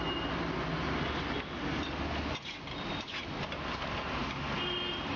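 Steady street traffic noise, with a vehicle engine running under an even hiss.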